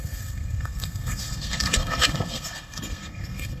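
A steady low rumble, as of wind on the microphone, with a few sharp clicks about two seconds in as the phone camera is handled and picked up.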